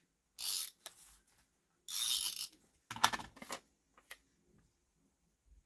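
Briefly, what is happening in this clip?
A glue tape runner being drawn across paper in four short scraping strokes, with paper being handled and pressed down in between.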